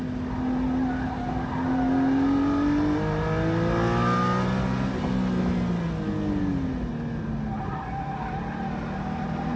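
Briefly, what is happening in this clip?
Porsche 718 Cayman GT4's 4.0-litre flat-six running hard on track, heard from inside the cabin. The engine note rises as it accelerates and falls as it slows for corners.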